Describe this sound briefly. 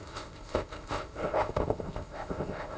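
A knife sawing through a soft burger bun and shredded beef on a cutting board: a run of soft, irregular scraping and crackling strokes.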